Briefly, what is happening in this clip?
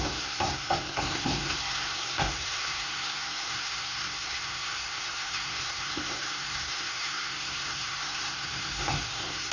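Diced guanciale sizzling and frying in pans, with a wooden spoon stirring it and knocking against the pans many times.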